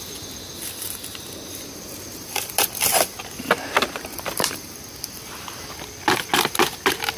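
Hands handling crinkly plastic and wax from an old bee bait, giving short crackles and crinkles in two bursts: one about two and a half seconds in and a louder one near the end.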